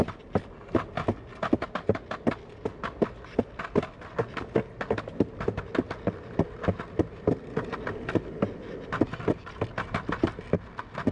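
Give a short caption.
Skateboard wheels rolling on a concrete sidewalk.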